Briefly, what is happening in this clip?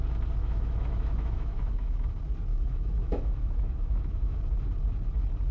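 River taxi boat's engine running steadily under way, a continuous low rumble heard from on board, with a few short sharp knocks scattered through it.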